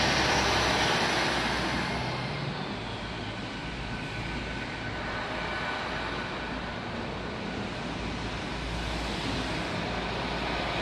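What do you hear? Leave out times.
Hitachi Class 800 train passing through at speed right beside the platform: a steady rush of wheels on rail and air with faint high tones running through it.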